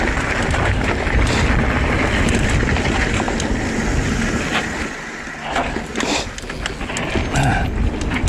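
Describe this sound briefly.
Riding noise of a Trek Fuel EX 7 mountain bike descending dirt singletrack: tyres rolling over dirt and rocks, the bike rattling and clicking over bumps, and wind on the microphone.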